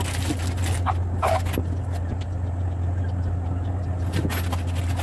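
Flat-pack particleboard cabinet panels being handled and fitted together, giving a few short knocks and scrapes, clustered near the start and again near the end, over a steady low hum.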